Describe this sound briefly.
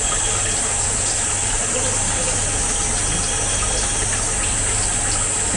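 Water pouring steadily from a pipe into a stone trough, with small splashes as a hand works in the water.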